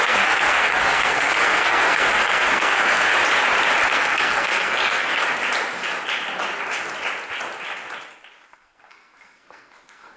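Audience applauding: dense clapping that fades away about seven and a half seconds in, leaving a few scattered claps.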